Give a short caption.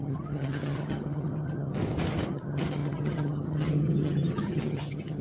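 A car's engine and road noise heard from inside the cabin while driving.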